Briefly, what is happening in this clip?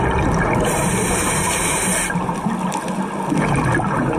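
Scuba regulator breathing heard through an underwater camera.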